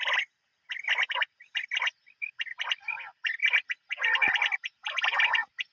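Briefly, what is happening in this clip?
Recorded bird calls played back loud through horn loudspeakers.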